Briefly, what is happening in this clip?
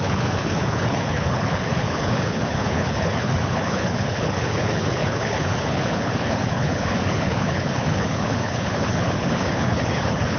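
Flash-flood torrent of muddy, debris-laden water rushing down a mountain river valley: a steady, loud rush of churning water.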